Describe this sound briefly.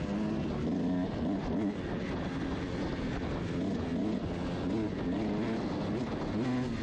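Kawasaki KX dirt bike engine running under a rider on a trail, its pitch rising and falling with the throttle.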